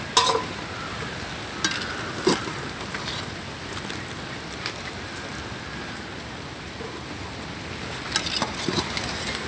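Large aluminium pot of water bubbling at the boil, with a few light clinks of a wire-mesh strainer against the pot as spiral-cut potato slices are dipped in, several of them close together near the end.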